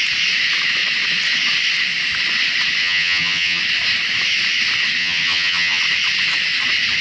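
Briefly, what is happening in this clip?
Steady, high-pitched chorus of night insects, a continuous shrill with a fine pulsing texture.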